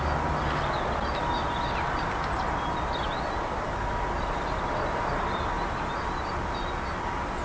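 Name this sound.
diesel locomotive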